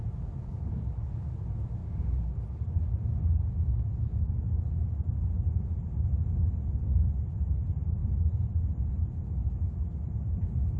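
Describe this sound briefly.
Steady low rumble of an ITX-Saemaeul electric train running along the track, heard from inside the carriage.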